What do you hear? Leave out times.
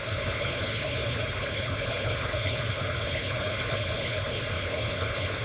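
Steady hiss of pink test noise played through a car audio system for a real-time-analyser frequency-response measurement, with the factory dash grilles in place over the 2-inch drivers.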